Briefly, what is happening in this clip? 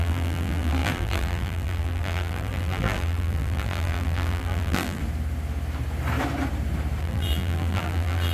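Diesel engines of two tracked excavators, a Komatsu PC130 and a Hitachi, running steadily with a deep drone as they work boulders in a rushing river.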